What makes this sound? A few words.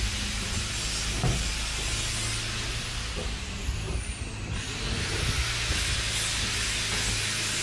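machine hum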